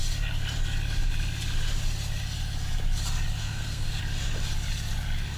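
A steady low motor hum, with wind rumbling on the microphone.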